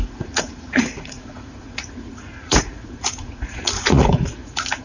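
Plastic tub of slime handled and turned over in the hands: scattered light clicks and taps, a sharp click about two and a half seconds in, and a louder knocking rustle around four seconds.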